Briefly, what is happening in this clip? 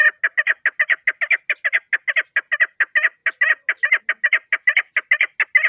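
Female chukar partridge calling.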